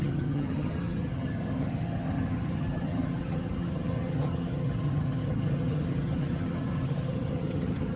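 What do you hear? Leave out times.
CAT 994 wheel loader's V16 diesel engine running steadily under load, heard inside the cab as a loud, constant low drone.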